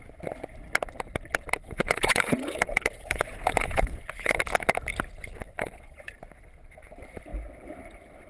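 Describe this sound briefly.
Water sloshing and splashing around a GoPro as it goes under a creek's surface.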